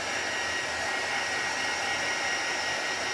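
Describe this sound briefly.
Handheld heat gun running steadily. Its air rushes evenly under a high, steady motor whine.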